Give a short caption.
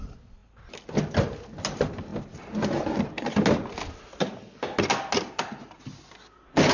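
Handling noise of tools and a red plastic tool case being opened: clatter, knocks and rustling as a reciprocating saw and its packaged blades are taken out, with a louder thunk late on.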